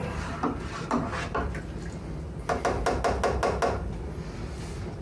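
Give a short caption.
Plastic buckets and a plastic pitcher being handled: scattered knocks.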